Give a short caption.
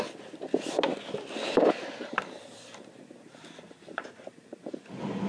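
Handling noise from a phone camera and a picture book.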